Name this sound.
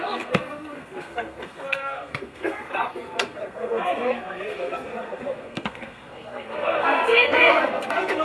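voices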